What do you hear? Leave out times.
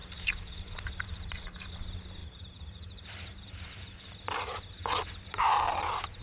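Small clinks and knocks of camp cookware and a glass jar being handled.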